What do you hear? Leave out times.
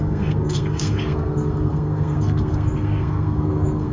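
Engine of a 1956 Chevy 3100 pickup idling steadily, with a few light clicks scattered over it.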